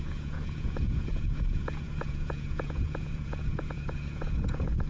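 Small spinning reel being cranked to bring in a hooked threadfin bream on a bent rod, ticking about four times a second. Under it runs the steady low hum of the boat's engine.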